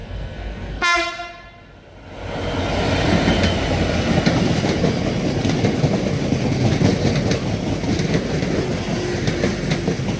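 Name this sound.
freight train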